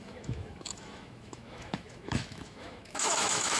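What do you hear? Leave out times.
A basketball bouncing on an asphalt court.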